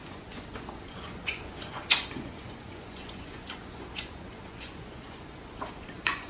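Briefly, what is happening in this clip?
Close-miked eating of king crab meat dipped in butter sauce: scattered wet mouth clicks and smacks while chewing.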